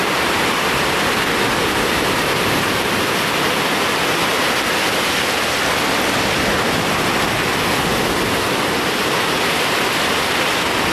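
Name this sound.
surf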